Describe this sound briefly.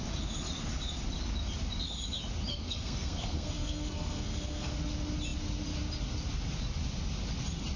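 A long freight train passing close by, hauled by two electric locomotives.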